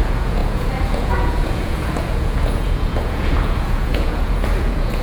宜蘭轉運站, Yilan City - Station hall
Bus Transfer Station, Station hall
Sony PCM D50+ Soundman OKM II